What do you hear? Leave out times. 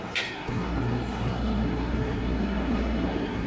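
Steady low machine hum of a shop's equipment.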